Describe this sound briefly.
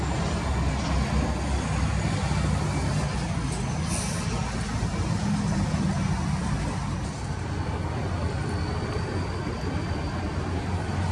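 BNSF diesel freight locomotive running as it hauls boxcars slowly past.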